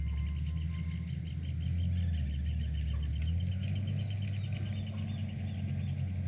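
A bird's fast run of high chirps, about eight a second, lasting several seconds, over a steady low rumble.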